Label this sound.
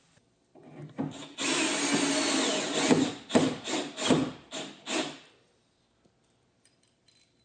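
cordless drill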